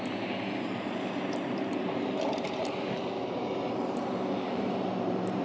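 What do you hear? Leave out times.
A steady engine drone with a constant pitch over a hiss of wind and water.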